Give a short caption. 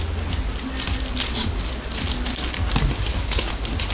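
Trading cards in plastic sleeves and top loaders being handled with gloved hands: a run of light plastic clicks and rustles over a steady low hum.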